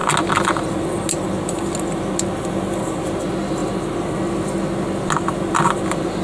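Lego-compatible Panlos plastic bricks clicking as pieces are snapped together and pressed onto a baseplate. A quick cluster of clicks comes near the start, then a single click, a sharp click about four and a half seconds in and a couple more just after, over a steady low hum.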